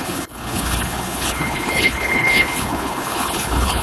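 A deshedding brush swishing through a pug's short coat in several quick strokes, over a faint outdoor hiss, with a brief steady high-pitched tone in the middle.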